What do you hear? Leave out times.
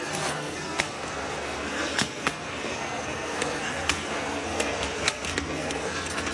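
Vacuum cleaner running steadily while its flat floor nozzle on a metal wand is pushed along stair treads.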